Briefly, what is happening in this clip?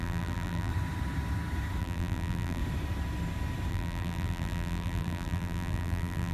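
Helicopter engine and rotor heard from on board: a steady, loud drone with a constant high whine over it.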